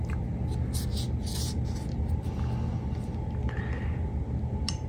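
Cotton swab scratching and rubbing faintly inside the handle of a Buck 110 folding knife, in short irregular strokes as it wipes dirt out of the blade slot.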